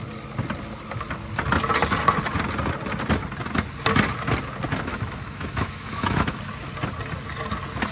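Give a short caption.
Rail bike's steel wheels rolling along old railroad track.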